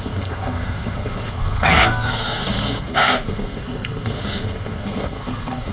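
Insects chirring steadily in a rice field, with two short, loud sucking slurps about two and three seconds in: snails being sucked out of their shells.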